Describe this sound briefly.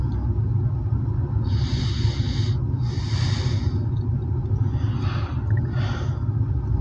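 Steady low rumble inside a vehicle's cabin, with several short, breathy hisses close to the microphone at irregular intervals: a person breathing.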